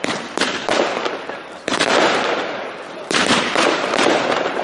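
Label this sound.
fireworks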